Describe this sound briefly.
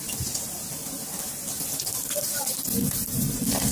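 Chalk blocks crushed and crumbled by hand in a bowl of water, crunching and crackling in irregular bursts.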